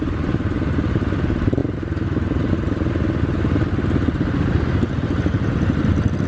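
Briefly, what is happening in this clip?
A motorcycle engine heard from on board while riding at road speed, mixed with wind rushing over the microphone.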